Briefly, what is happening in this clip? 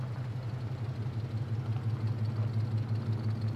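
Engine of a 1986 Chevrolet squarebody pickup idling steadily with an even low pulse.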